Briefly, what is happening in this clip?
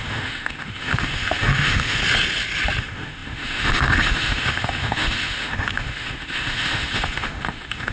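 Skis carving and scraping on packed groomed snow, a swishing hiss that swells and fades with each turn. A few heavy thumps stand out.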